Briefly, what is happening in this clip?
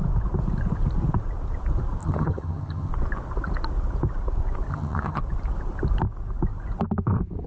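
Stream current heard underwater: a steady low rushing rumble with scattered sharp clicks and ticks through it.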